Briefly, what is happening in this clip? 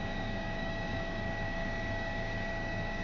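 Airbus H145 twin-turboshaft helicopter heard from inside the cockpit during takeoff and climb-out: a steady high whine from the turbines and gearbox over a low, pulsing rotor rumble.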